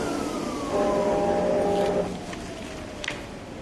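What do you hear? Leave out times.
CNC card-paper cutting plotter running with a steady machine noise and a high whine.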